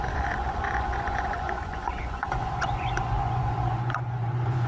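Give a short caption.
Indian Railways diesel locomotive hauling a passenger train drifting toward the viaduct.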